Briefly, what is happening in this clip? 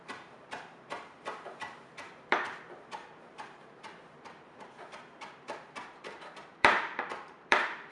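Sharp knocks on a hard surface in three runs.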